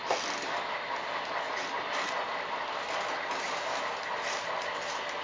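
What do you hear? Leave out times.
Model train of coal hopper cars rolling along the layout track: a steady rattle with many small clicks from the wheels over the rail joints.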